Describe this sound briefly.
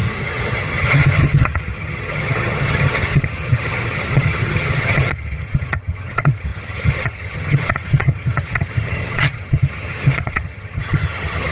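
Breaking surf and whitewater foam rushing and splashing around a kayak, with several sudden heavy thumps of water hitting the camera.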